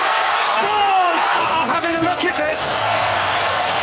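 A football commentator's voice calling the play over the steady noise of a stadium crowd.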